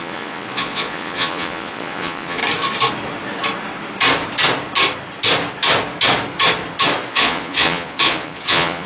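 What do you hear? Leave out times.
Hammer striking the sheet-metal end plate of an air-conditioner A-frame coil: scattered clinks and scraping of the metal first.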